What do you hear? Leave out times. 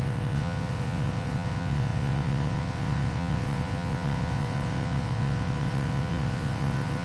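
Concrete mixer truck's diesel engine running at a steady speed: an unchanging low drone with a steady whine above it, with no revving.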